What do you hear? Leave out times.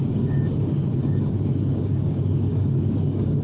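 Steady drone of a turboprop airliner's engines and propellers heard from inside the cabin, with a constant low propeller hum under the noise.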